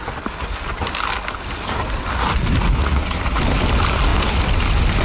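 Rockrider AM100S mountain bike rolling slowly down a dirt trail, with the rattle of tyres and bike and wind rumble on the helmet-mounted microphone. The rumble builds from about two seconds in.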